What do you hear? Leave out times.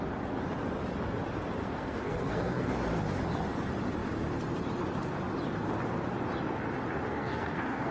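Traffic noise in a jammed road.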